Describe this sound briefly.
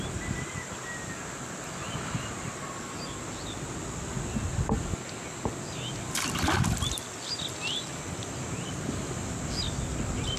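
Open-air field ambience: a steady background hiss with scattered short, high bird chirps.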